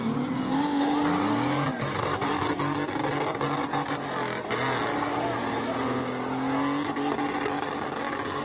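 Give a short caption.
Off-road 4x4 engine revving hard as it pushes through deep mud, its pitch rising and falling again and again, with spectators' voices underneath.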